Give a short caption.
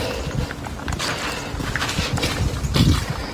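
Footsteps on dry leaf litter: irregular steps and rustling with no steady rhythm.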